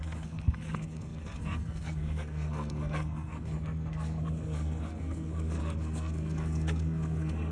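A dog whimpering in short, repeated whines over a steady low hum.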